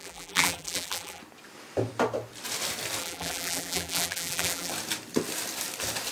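Thin plastic shrink wrap being torn open and pulled off a cardboard box by hand: a few short rips at first, then continuous crinkling from about two and a half seconds in.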